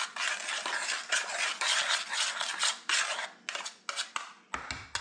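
A utensil stirring and scraping dry cornmeal breading mix around a pan, in quick repeated scratchy strokes that ease off about three and a half seconds in. A few separate clicks and a low bump follow near the end.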